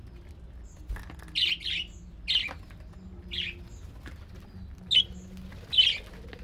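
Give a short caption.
A flock of budgerigars chirping and chattering.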